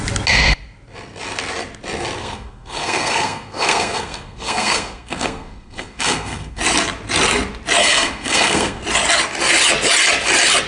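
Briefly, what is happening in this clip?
Flat hand file being stroked back and forth across the rusty, pitted steel tang of a dagger held in a vise.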